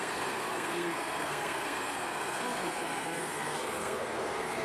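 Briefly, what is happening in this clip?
Smith air-acetylene torch burning with a steady, loud rushing hiss as its flame heats silver in a small crucible to melt it.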